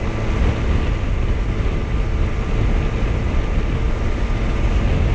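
Motorcycle cruising at a steady speed on the open road: an even engine drone under loud wind rumble on the microphone.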